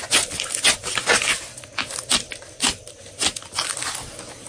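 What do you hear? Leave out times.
Glossy slime being kneaded, stretched and pressed by hand: clusters of sticky crackles and pops, with short quieter pauses between handlings.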